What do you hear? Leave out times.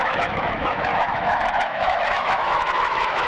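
Eurofighter Typhoon's twin EJ200 turbofan jet engines running at display power, a loud, continuous jet noise.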